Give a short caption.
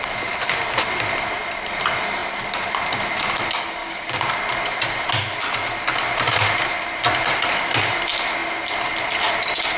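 Small screwdriver backing out the screws that hold a laptop's wireless card, with irregular light clicks and taps of metal on the screws and plastic chassis over a faint steady hum.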